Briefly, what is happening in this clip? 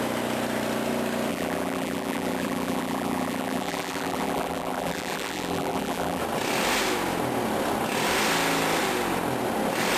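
20hp Briggs & Stratton twin-cylinder riding-mower engine with straight-piped true dual exhaust and no muffler, running loud.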